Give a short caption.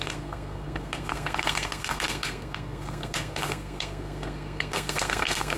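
A plastic packet of semolina crinkling in several bursts as hands grip, squeeze and turn it.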